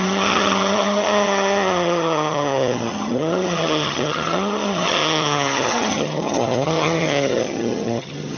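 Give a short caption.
Racing engines revving hard, their pitch swinging up and down through corners, with tyres squealing, in several clips cut together with abrupt short silences between them.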